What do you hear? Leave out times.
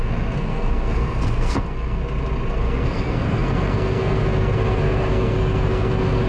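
Massey Ferguson 5S.145 tractor's diesel engine running steadily, heard from inside the cab while the FL4121 front loader is worked from the joystick.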